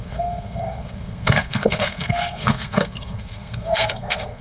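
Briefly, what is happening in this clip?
A deck of oracle cards being shuffled by hand: soft, irregular card rustles and flicks.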